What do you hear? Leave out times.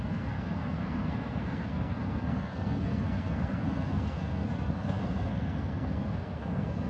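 A diesel freight locomotive passing close.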